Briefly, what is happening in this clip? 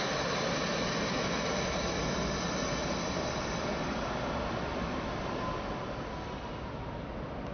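A passenger train running through the station: a steady rail rumble that slowly grows.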